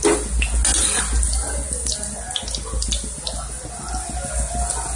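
Cauliflower florets sizzling in hot mustard oil in a kadhai, a steady hiss, with a steel spatula scraping and knocking against the pan a couple of times near the start.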